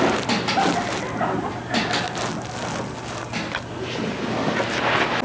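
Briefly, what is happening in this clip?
Guinea pigs moving about on carpet and making short, soft squeaks.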